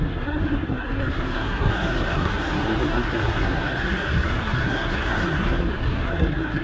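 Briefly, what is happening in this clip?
Race truck's engine at racing speed, heard from inside the cab, loud throughout. Its pitch sags through each corner and climbs again down each straight, in several slow sweeps.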